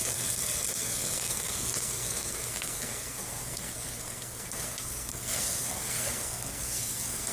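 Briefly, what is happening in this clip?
Lobster tails sizzling on a wire grill over a charcoal fire just after liquid is poured over them, as the liquid hits the hot grill and coals.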